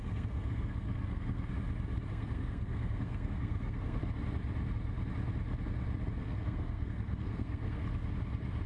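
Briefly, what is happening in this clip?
Cruiser motorcycle engine idling steadily with an even low pulse, heard close up from the rider's seat.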